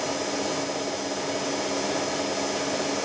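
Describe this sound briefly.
Hoover Optima WMH148 washing machine in a spin-only cycle set to 1400 rpm, spinning at a steady high speed: a steady motor whine over the rush of the drum.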